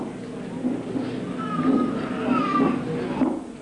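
A high-pitched voice giving a few drawn-out, gliding calls, a little under a second apart, in a large hall.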